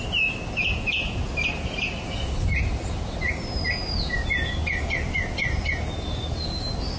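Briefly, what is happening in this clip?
Wild birds chirping and calling, with several quick runs of short repeated notes, over a steady low rumble.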